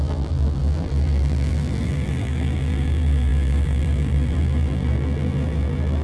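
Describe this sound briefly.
Boat engine running steadily, a loud low drone with a steady hum, heard from on board.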